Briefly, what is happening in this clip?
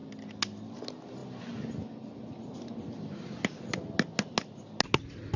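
Metal parts and tools being handled while building a workshop saw.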